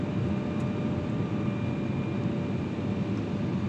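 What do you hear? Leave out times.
Steady cabin noise inside an Embraer E175 jet airliner on approach: the rush of air and its twin turbofan engines, with a few faint steady whining tones over it.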